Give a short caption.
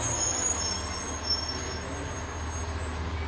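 A steady low mechanical hum.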